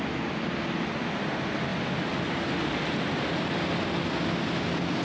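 Steady city street background noise: an even rush of distant traffic with a faint low hum, no single event standing out.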